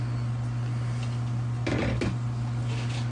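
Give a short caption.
2020 Topps baseball cards being flipped through by hand over a steady low hum: faint ticks of card edges.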